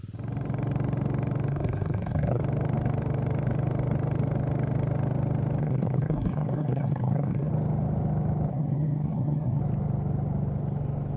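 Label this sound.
motorcycle engine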